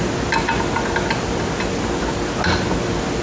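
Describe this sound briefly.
Light metallic clicks and taps as small parts are handled and fitted on a sheet-metal tractor dash panel.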